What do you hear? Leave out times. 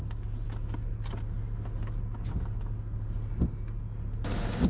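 Pickup truck engine idling, heard from inside the cab as a steady low hum, with scattered small clicks and knocks of handling.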